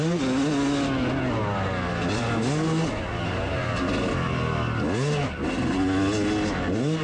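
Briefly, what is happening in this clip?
Yamaha YZ250 two-stroke dirt bike being ridden hard.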